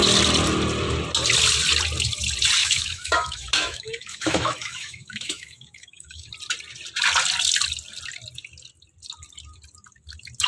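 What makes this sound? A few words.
water splashing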